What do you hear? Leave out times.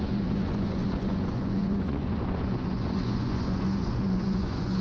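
Go-fast powerboat's engines running steadily underway, a steady low drone under wind buffeting the microphone.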